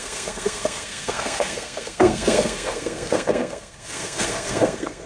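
Plastic rubbish bags rustling and crinkling as gloved hands rummage through a dumpster, with a sharp knock about one and a half seconds in.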